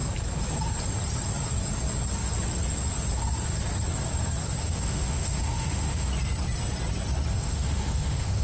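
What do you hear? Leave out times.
An insect's steady, high-pitched drone.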